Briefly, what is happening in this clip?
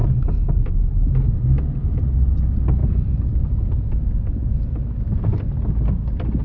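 Cabin sound of a Daewoo Nexia 1.6 with a four-cylinder engine being driven: a steady engine and road rumble, with occasional light clicks.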